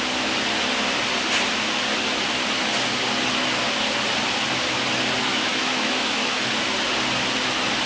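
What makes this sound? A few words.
machinery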